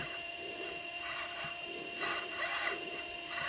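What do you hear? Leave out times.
Radio-controlled hydraulic Cat 374F excavator model working.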